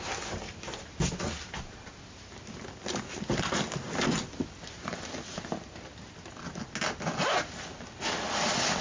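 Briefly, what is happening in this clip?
Handbags being unwrapped and handled: crinkling and rustling of plastic and paper packing in irregular stretches.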